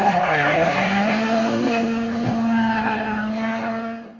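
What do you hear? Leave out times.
A car engine held at high revs with tyres squealing, as in a drifting car sliding.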